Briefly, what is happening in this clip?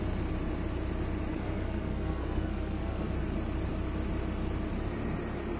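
Diesel engine of a crane truck running steadily while its hydraulic boom works, with a low hum throughout.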